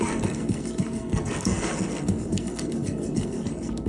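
Fingers squishing and kneading soft, oily flour-and-red-palm-oil dough in a ceramic bowl: faint, irregular squelches and light taps, over a faint steady hum.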